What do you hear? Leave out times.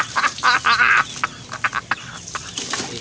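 Plastic and paper packing wrap crinkling and rustling as it is handled and pulled from a box, with a few short wordless vocal sounds from a man.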